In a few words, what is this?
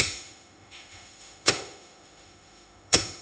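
switch click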